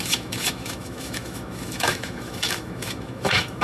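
Angel-number oracle cards being shuffled and dealt onto a wooden table: scattered soft flicks and riffles, with two sharper slaps near the end as cards land.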